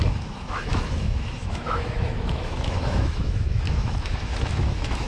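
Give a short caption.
Pivot Firebird mountain bike descending a dry, loose dirt and gravel trail at speed: tyres rolling and crunching over stones, with wind rumbling on the mounted camera's microphone and scattered knocks and rattles from the bike over bumps.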